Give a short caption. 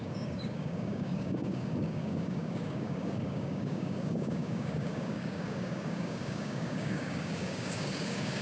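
Steady wind noise on the microphone mixed with the noise of a moving vehicle, with a few brief knocks.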